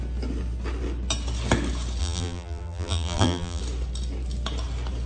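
Metal spoon stirring and scooping through chocolate cereal balls and milk in a glass bowl, with a few sharp clinks against the glass near the middle, over soft chewing of the crunchy cereal.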